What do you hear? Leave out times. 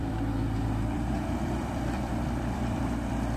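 JCB JS140 14-tonne tracked excavator's diesel engine running steadily while the boom and bucket work, its pitch wavering slightly under hydraulic load. A few brief light knocks.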